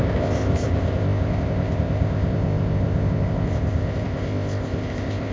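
Patrol vessel's diesel engines idling: a steady, deep hum that does not change.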